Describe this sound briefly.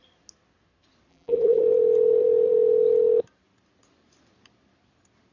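Telephone ringback tone heard down a phone line while an outgoing call waits to be answered.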